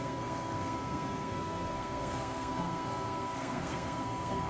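Steady machinery hum in a metal-fabrication shop, with a constant high-pitched whine over it. No punching strokes or impacts are heard.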